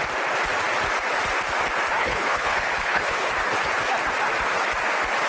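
Studio audience applauding: many hands clapping, dense and steady.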